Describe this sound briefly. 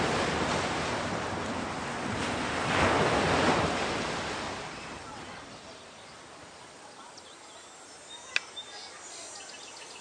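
Two swelling rushes of noise like surf.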